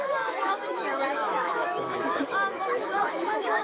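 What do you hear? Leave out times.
Several people talking at once: steady, overlapping chatter of adults' and children's voices, with no single voice standing out.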